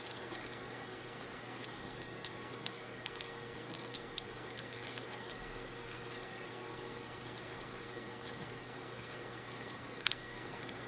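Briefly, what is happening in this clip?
Paper strips being folded, creased and tucked into paper pockets by hand: scattered short rustles and crinkles of paper at irregular intervals, over a faint steady hum.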